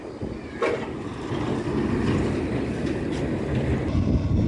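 Steady low rumble of a passing heavy vehicle, with a few sharp clanks about a second in and again twice later.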